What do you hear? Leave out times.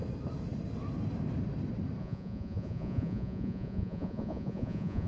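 Intermodal freight train cars rolling past with a steady low rumble. Thin high-pitched wheel squeals ride on top.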